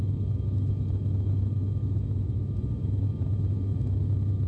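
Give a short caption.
Steady drone of a turboprop airliner in flight heard from inside the cabin, with a strong low hum from the engines and propellers.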